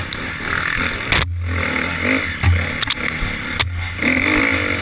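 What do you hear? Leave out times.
KTM 350 XC-F dirt bike's single-cylinder four-stroke engine revving up and down with constant throttle changes, with frequent sharp knocks and clatter from the bike and camera over the rough trail.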